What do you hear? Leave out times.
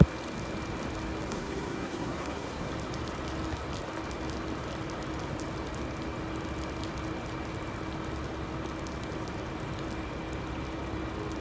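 Steady rain falling on wet pavement and streets.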